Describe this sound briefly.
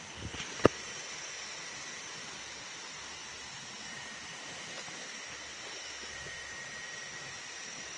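Forest background of steady hiss with a faint, even high drone, and a few short snaps from walking through undergrowth.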